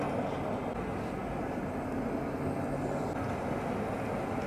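Steady roar of a gas burner firing under a large cooking pot, with one metal ladle clink against the pot at the very start.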